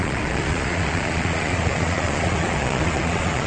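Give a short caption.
Shallow upper Vistula, swollen and muddy after rain, running over a stony bed: a steady rush of flowing water.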